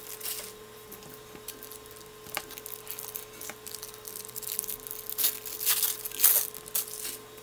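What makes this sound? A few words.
food preparation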